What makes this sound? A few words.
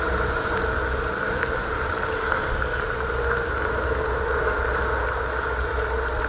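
background noise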